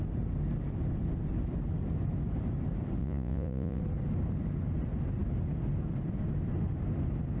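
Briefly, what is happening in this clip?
Jet airliner cabin noise from a window seat: a steady low rumble of engines and rushing air.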